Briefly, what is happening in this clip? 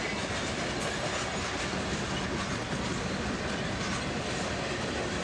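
Freight train of tank cars rolling past at close range: a steady noise of steel wheels on rail, with the clickety-clack of wheels passing over rail joints.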